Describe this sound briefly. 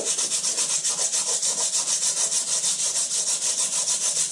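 Hand sanding: a small part rubbed back and forth on a sheet of abrasive paper laid on a flat plate, a steady fast scratching.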